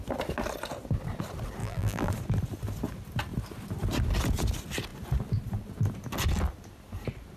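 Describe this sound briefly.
A kitten scrabbling in a cardboard box and batting at a string toy: irregular scratching, tapping and rustling on the cardboard, with a couple of louder knocks.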